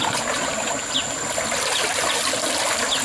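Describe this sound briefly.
Stream water trickling and splashing, with irregular louder splashes throughout.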